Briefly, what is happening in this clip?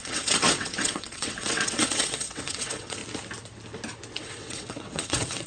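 White plastic mailer bag being handled and pulled open: irregular crinkling and rustling of the plastic, with a few sharp, louder crackles.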